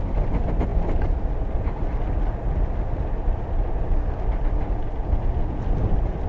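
Steady rushing noise of wind buffeting the microphone and scooter tyres rolling on asphalt during a fast downhill coast, with the energy low and rough.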